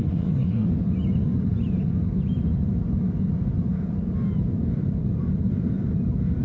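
Steady low rumble of distant boat engines, with faint short bird chirps scattered over it.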